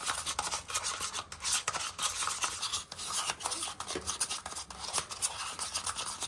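Paint being stirred in a small paper cup with a mixing stick: a quick, irregular swishing and scraping against the cup's wall as colourants are blended to match a touch-up colour.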